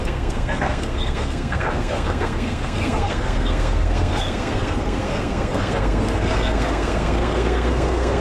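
Bus heard from inside the cabin on a rough downhill road: the engine runs with a steady low rumble while the body and fittings rattle and clatter over the uneven surface. A firmer hum comes in about seven and a half seconds in.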